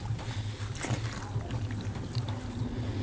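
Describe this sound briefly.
Eating by hand from banana leaves: fingers mixing and scooping soft, wet rice, with faint squelches and a few small clicks, over a steady low hum.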